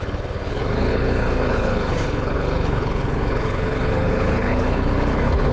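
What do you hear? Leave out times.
BMW G310GS single-cylinder engine pulling away and accelerating.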